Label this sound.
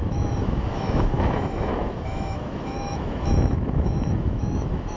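variometer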